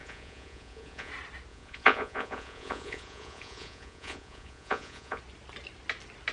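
Close-up eating sounds from a seafood boil: irregular wet smacks and clicks from chewing and from picking apart shrimp, crab and corn. The loudest cluster comes about two seconds in.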